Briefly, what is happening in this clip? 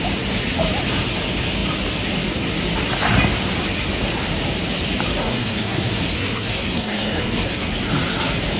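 Shower water running: a steady, even hiss.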